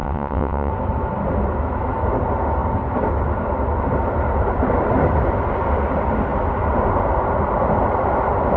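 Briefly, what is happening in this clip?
Running noise of a Keio 5000 series electric train at speed, heard from inside a car through the window glass.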